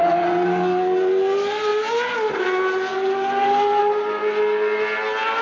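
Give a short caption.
Open-wheel single-seater race car's engine at high revs, pitch rising as it accelerates out of a corner.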